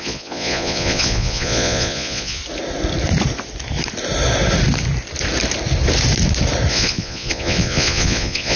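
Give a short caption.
Footsteps of someone walking briskly through dry forest brash and rough grass, twigs snapping and crackling underfoot.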